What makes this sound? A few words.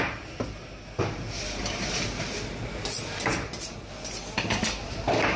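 knife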